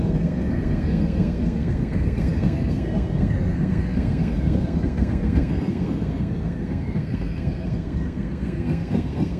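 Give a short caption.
Union Pacific manifest freight train's cars, covered hoppers and tank cars, rolling past close by: a loud, steady rumble and clatter of steel wheels on rail, with faint high squealing tones coming and going.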